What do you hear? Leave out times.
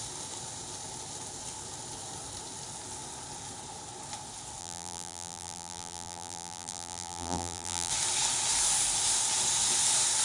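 Sliced peppers and onions sizzling in a hot wok as salsa is poured in and stirred through.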